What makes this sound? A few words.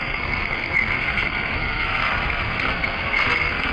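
forest ambience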